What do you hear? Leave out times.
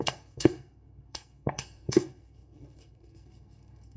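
Kitchen handling sounds: about a dozen sharp clicks and knocks from a honey bottle and a metal spoon in a wooden bowl as honey is poured onto the spoon. They come in two clusters.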